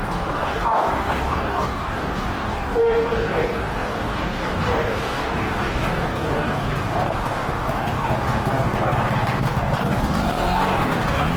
Legislative Yuan - Protest
Protest, Speech, Sony PCM D50 + Soundman OKM II